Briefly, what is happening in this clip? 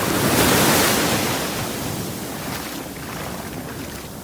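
Small sea waves breaking and washing up onto the shore, the surf hiss swelling and fading in about four surges.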